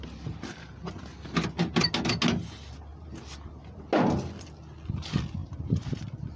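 The door of a 1981 GMC pickup clicking and rattling, then shut with a single loud bang about three and a half seconds in, followed by a few lighter knocks.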